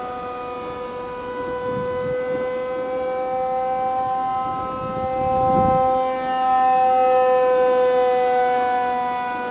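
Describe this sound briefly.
Motor and propeller of a Multiplex Shark radio-controlled model plane whining steadily in flight, the pitch drifting slightly up and down as it flies around.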